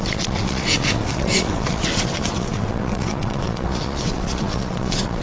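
Filter paper being folded and creased by nitrile-gloved hands: soft crackling and rustling in many small irregular ticks, over a low steady room hum.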